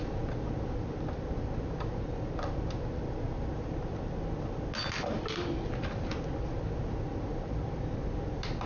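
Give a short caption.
Scattered clicks and light taps from handling a FrSky X9 Lite radio transmitter and computer at a desk.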